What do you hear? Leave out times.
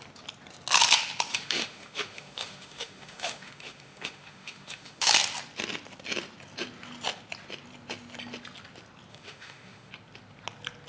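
Close-up crunching and crackling from eating crisp snacks: fried cireng and a large puffy white kerupuk cracker being bitten and broken.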